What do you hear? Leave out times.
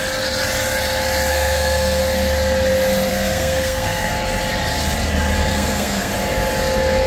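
Pressure washer running with a steady whine while its water jet hisses against the car body, rinsing off snow foam.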